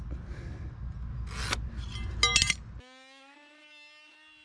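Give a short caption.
Scraping and a few sharp knocks.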